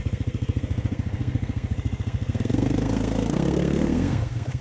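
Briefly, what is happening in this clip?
Beta 200 RR two-stroke enduro motorcycle idling with an even, pulsing beat.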